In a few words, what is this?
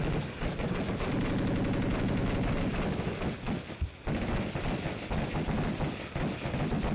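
gunfire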